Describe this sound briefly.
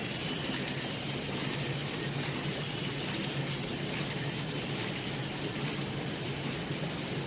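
Bolt-making machines running on a factory floor.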